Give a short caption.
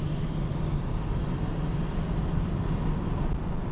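Steady road noise heard inside a moving car's cabin: a low engine hum under a constant rush of tyre and wind noise.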